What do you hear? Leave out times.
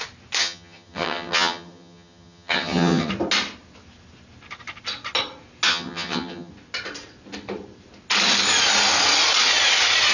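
Corded electric impact wrench hammering on a stubborn fastener on the ATV's rear axle hub.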